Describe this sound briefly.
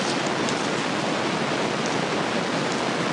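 A steady hiss of background noise.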